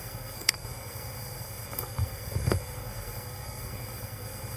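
A few scattered clicks from computer keyboard and mouse use over a steady low hum.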